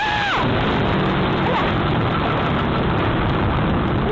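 Dirt bike engine running while riding, buried under heavy wind noise on a helmet-mounted microphone, with a brief rising-then-falling whine in the first half second.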